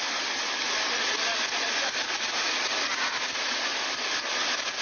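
Steady rushing of a shallow, fast-flowing river, with water splashing as a cast net is dragged through it.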